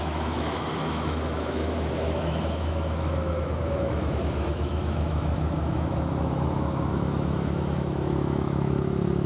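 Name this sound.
truck engine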